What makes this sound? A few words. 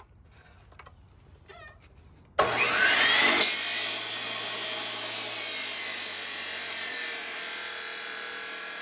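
power saw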